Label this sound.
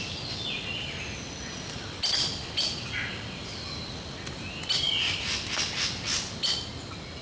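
bird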